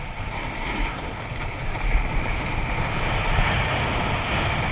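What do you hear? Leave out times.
Snowboard sliding and scraping over packed piste snow, with wind rushing over the moving camera's microphone.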